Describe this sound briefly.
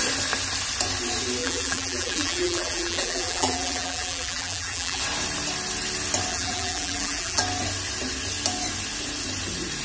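Mutton kidney pieces frying in sesame oil in a steel kadai.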